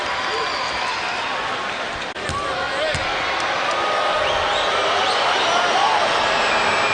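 Arena crowd murmur with scattered voices during free throws, broken by a few thuds of a basketball bouncing on the hardwood court.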